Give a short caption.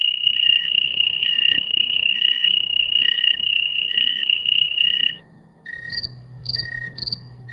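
Crickets chirping.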